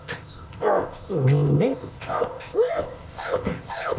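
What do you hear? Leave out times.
A dog whining while shut outside behind a screen door, wanting to be let in.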